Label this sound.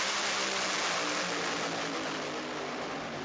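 drag racing car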